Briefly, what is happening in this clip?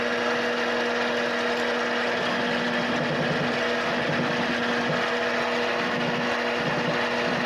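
Small benchtop metal lathe running at a steady speed with a constant whine, its cutting tool against a spinning hardened steel gear shaft. The cutter only polishes the hardened steel instead of taking material off, and the shaft flexes under it.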